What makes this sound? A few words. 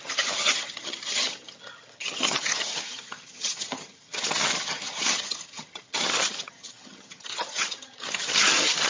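plastic wrap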